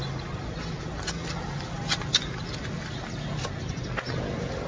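A steady low hum of a running engine, with a few light clicks and taps of handling over it.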